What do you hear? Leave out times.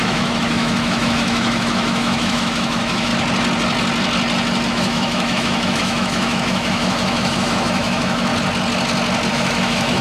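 Diesel locomotives of a passenger train approaching and drawing alongside: a Mass Coastal road diesel leading a New Haven EMD FL9, with engines running steadily.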